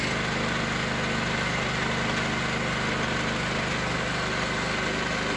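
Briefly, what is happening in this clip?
Small engine running steadily, driving a sugarcane juice machine through a belt and flywheel.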